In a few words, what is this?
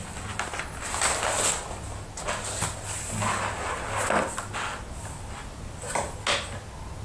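paper and pen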